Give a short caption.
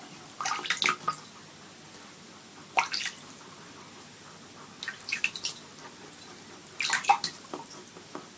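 A hedgehog sniffing and moving about on a towel.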